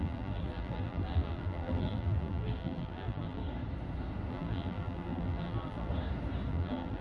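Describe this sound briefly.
JR Central 313 series electric train running along the track, heard from the driver's cab: a steady rumble of wheels on rail with a faint steady hum above it.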